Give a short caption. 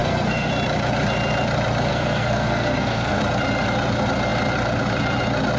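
Aircraft tow tractor's engine running steadily on the apron, a loud even noise with a low hum underneath, while short high beeps sound now and then.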